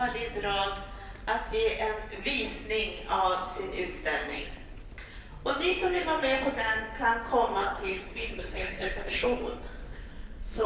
Bildmuseet (Art gallery, PA announcement)
19 February 2011, ~14:00